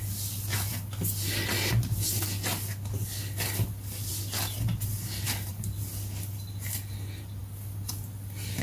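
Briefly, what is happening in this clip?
Flour-and-butter dough being kneaded by hand on a countertop: soft squishing and rubbing with irregular dull thuds as it is pushed down.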